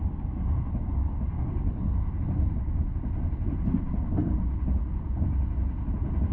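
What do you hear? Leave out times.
Passenger train running at speed, heard from inside the car: a steady low rumble of the running gear on the track.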